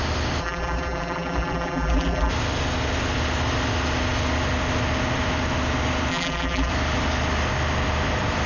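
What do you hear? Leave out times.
Wood-Mizer band sawmill running steadily.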